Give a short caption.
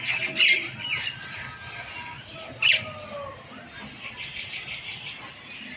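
Birds chirping on and off.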